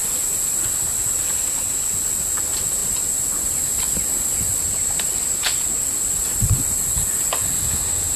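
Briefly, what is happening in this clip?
Steady, high-pitched drone of an insect chorus.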